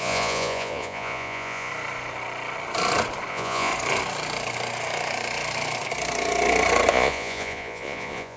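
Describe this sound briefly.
Electric food processor running with its slicing disc as whole cucumbers are pushed down the feed tube and sliced, the motor's sound swelling each time a cucumber is fed against the blade.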